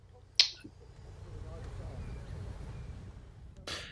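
A single sharp click about half a second in, then a low, steady rumbling noise.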